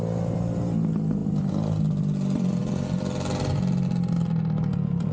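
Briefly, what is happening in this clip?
Sport ATV and dirt bike engines running on the move, revving up and down repeatedly over a steady low engine note.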